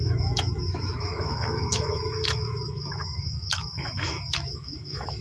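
Close-up eating sounds of someone chewing chow mein noodles: soft wet chewing with about half a dozen sharp mouth clicks and smacks, over a steady low hum and a faint steady high-pitched tone.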